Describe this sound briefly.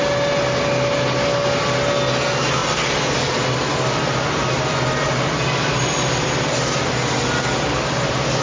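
Woodworking machinery running steadily.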